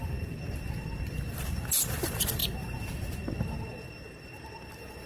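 A baby macaque gives one sharp, high-pitched squeak a little over one and a half seconds in, followed by three quicker, fainter squeaks.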